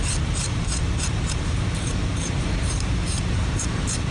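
Serrated steak knife scratching the outside of a soft clay coil vase in quick, faint, rhythmic strokes, about three or four a second, scoring the surface to blend the coils together.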